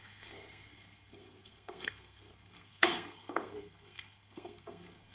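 Wooden spatula stirring ash gourd in coconut milk in a cooking pot: wet stirring with scattered knocks and scrapes of the spatula against the pot, the loudest knock a little past halfway.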